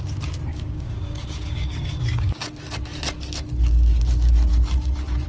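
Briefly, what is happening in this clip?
A kitchen knife sawing through crisp, butter-toasted sandwich bread: a run of crunchy, rasping strokes and crackles.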